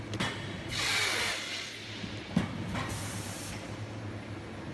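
Machinery running with a steady hum and a repeating cycle of a sharp click followed by a burst of air hiss, about every two seconds.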